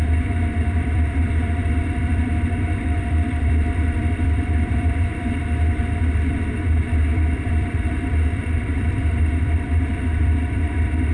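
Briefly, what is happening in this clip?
John Deere S670 combine running under load while harvesting sunflowers, heard from inside the closed cab: a steady deep drone with a faint constant whine above it.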